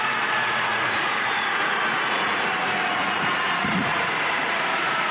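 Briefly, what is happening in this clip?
Large scale RC model of an Aérospatiale SA 315B Lama helicopter winding down on the ground. Its high engine whine slides steadily down in pitch and fades as the rotors slow.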